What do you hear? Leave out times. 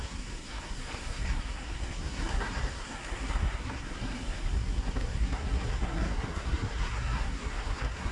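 Mountain bike being ridden on a dirt trail: tyres rolling over dirt and rock, with wind rumbling on the microphone.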